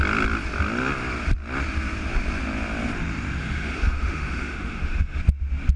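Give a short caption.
Yamaha motocross bike's engine under race throttle, heard from a camera mounted on the bike, its revs rising and falling again and again through the track's corners and jumps.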